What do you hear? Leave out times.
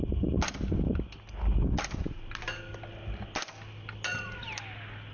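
Suppressed 300 Blackout AR-15 with an 11-inch Noveske upper and a Dead Air Sandman-L suppressor, fired semi-automatically.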